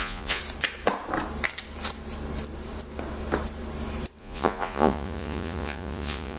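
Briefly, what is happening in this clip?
A deck of oracle cards being shuffled by hand: a long run of quick, irregular card flicks and clicks, over a steady low hum.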